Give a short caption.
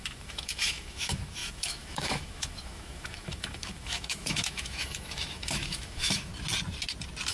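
Irregular small clicks and metallic clinks from steering-wheel hub hardware and wiring being handled and fitted onto the column, a Works Bell short boss and its switch bracket.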